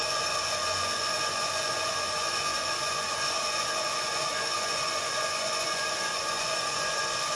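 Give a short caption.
2001 Bauer high-pressure air compressor running steadily: a loud, even machine whine over a hiss, with several held tones.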